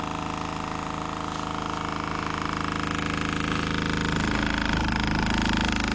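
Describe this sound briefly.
Small DC motor running steadily as it spins a ring magnet above a copper coil.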